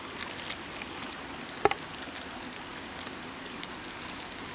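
Open wood fire crackling faintly, with scattered small pops and one sharper pop about two seconds in.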